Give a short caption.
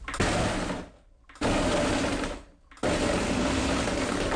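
Ninja blender pulsed in short runs to crush ice in a thick protein ice cream mix.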